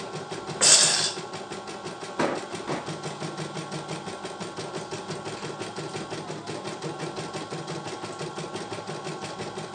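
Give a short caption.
CNY E900 computerised embroidery machine stitching a design, a steady rapid run of needle strokes as the hoop carries the fabric.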